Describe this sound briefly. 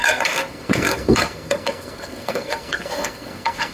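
Wooden spatula scraping and knocking against a metal wok as coconut milk is stirred into sautéed garlic and aromatics, in irregular strokes over a light sizzle.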